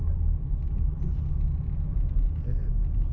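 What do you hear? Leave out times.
Road noise inside a moving car's cabin: a steady low rumble from the engine and tyres as it drives at low speed.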